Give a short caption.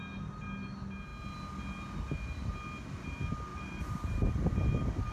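Railway crossing warning bells ringing in a fast, even pulse while Melbourne Metro suburban electric trains work through the station.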